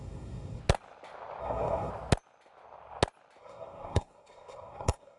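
Walther CCP 9mm compact pistol firing five shots. The first comes about half a second in, and the rest follow at a steady pace of roughly one a second.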